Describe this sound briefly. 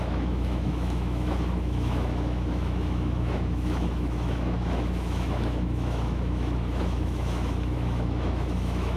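A wooden motorboat's engine runs steadily at cruising speed under the rush of water along the hull and wind on the microphone. There are a few sharp knocks as the bow meets the chop.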